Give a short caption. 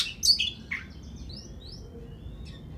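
An oriental magpie-robin singing in bouts of quick, varied whistled phrases with sweeping notes.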